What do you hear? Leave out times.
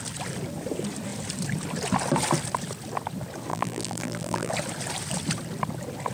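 Kayak paddling: a double-bladed paddle dipping and pulling through the water on alternate sides.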